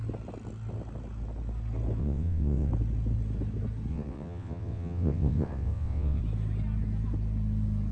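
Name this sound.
sports car engine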